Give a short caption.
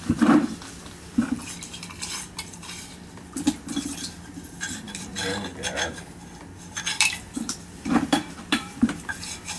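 Metal tools and fittings clinking, knocking and scraping at irregular intervals while an oil tank filter is being changed, over a steady low hum.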